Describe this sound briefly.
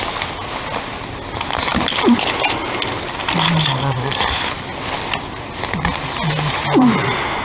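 Weeds being pulled by hand from soft, rain-wet garden soil.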